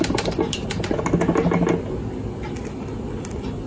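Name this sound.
kitchenware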